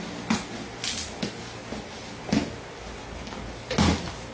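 Packing tape on a cardboard box being slit and pulled loose: a string of short scrapes, clicks and tearing sounds, with the loudest rip about four seconds in.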